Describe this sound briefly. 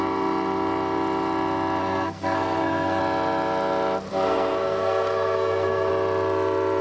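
Centercab diesel locomotive with its engine rumbling.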